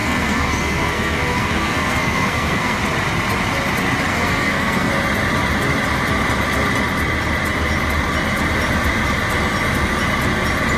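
Suzuki Jimny JB23W's small turbocharged three-cylinder engine idling steadily in Park, heard from inside the cabin.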